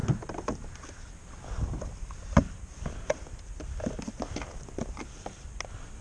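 Scattered knocks and clicks of gear being handled on a plastic fishing kayak while a caught redfish is brought aboard, with splashing at the boat's side at the start and one sharp knock a little under two and a half seconds in.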